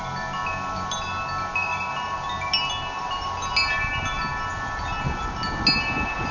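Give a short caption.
Wind chimes ringing continuously, many overlapping metallic tones struck again and again. Underneath is a low wind rumble that swells and eases in gusts.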